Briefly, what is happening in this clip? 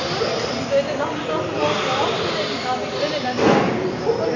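Electric 1:10 RC touring cars racing on an indoor track: high-pitched motor whines that rise and fall as the cars accelerate and brake, with a few sharp knocks along the way.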